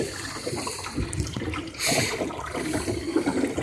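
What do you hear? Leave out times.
Water lapping and trickling against the hull of a small sailboat under way in a light breeze.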